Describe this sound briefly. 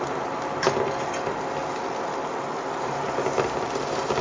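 Bread sandwich frying in margarine in a pan, sizzling steadily.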